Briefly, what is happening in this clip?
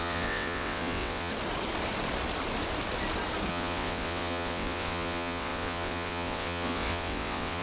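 Steady, even rushing noise like running water, unchanging in level throughout.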